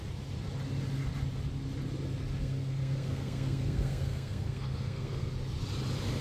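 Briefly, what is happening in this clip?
Motorboat engine running with a steady low hum, over wind on the microphone and water noise.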